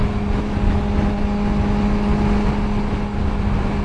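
Sportbike engine running at steady revs at highway cruising speed: one constant engine note that neither rises nor falls, over rushing wind and road noise.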